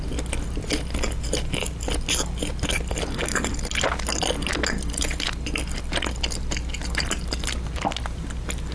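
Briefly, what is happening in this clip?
Close-up biting and chewing of a chocolate-coated fondant chocolat cake, with many short wet mouth clicks throughout.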